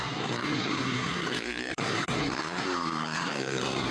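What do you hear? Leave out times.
Motocross dirt bike engines revving hard as the riders race by, the pitch climbing and dropping again and again with throttle and gear changes.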